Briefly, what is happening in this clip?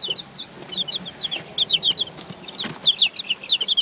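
Baby chicks peeping.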